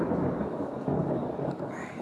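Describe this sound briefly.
Thunder rumbling in two long rolls.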